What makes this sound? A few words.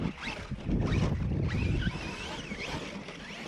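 RC truck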